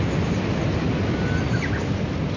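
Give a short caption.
Forest waterfall and the cascade below it: a loud, steady rush of falling and churning water.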